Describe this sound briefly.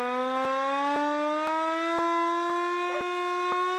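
Hand-cranked air-raid siren wailing, its pitch climbing slowly as it winds up.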